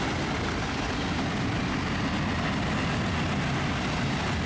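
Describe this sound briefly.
Freight train cars, tank cars and boxcars, rolling past close by: a steady, unbroken noise of steel wheels on rail.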